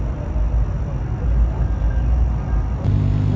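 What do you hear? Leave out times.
Outdoor city background with a steady low rumble, like distant traffic, and faint voices.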